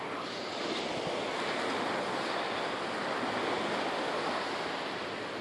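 Steady hiss of wind and surf on an open beach, with no distinct events.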